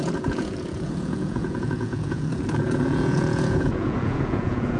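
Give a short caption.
Yamaha DT trail motorcycle engines running on the move, rising in pitch as they rev and dropping back between gear changes.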